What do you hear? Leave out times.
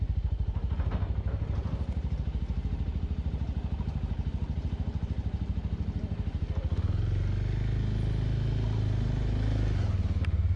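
Small Suzuki motorcycle engine running at low speed with an even, rapid firing beat as it rolls slowly onto a ferry's car deck.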